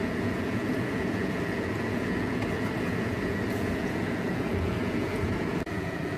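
Steady mechanical whir in a kitchen, even throughout, breaking off for an instant about five and a half seconds in.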